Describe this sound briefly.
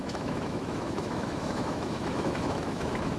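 Steady rain, an even hiss with small scattered drop taps.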